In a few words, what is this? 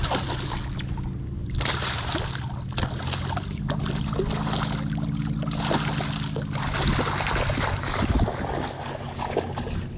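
fish splashing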